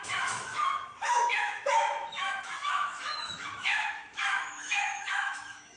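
Dogs barking repeatedly in a shelter kennel block, about two to three barks a second, fading out near the end.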